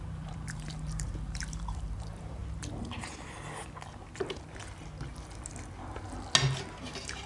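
Eating sounds: chewing, with scattered light clicks of a spoon and fingers on steel plates and one sharper click about six and a half seconds in, over a low steady hum.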